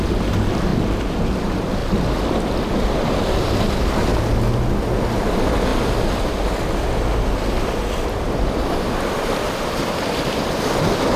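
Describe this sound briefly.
Outboard engines of center-console boats running hard through rough inlet chop.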